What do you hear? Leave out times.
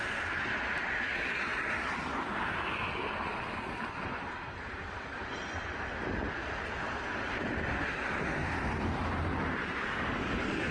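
A CSX intermodal freight train's cars rolling past on the rails.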